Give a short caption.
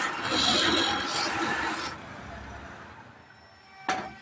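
Turning tool cutting into a spinning wooden blank on a lathe.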